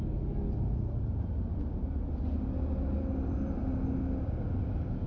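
City street traffic: buses and cars running in the road, a steady low rumble.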